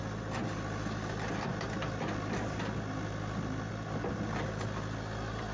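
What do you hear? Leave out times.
Yanmar ViO70 mini excavator's diesel engine running steadily as the machine digs in mud.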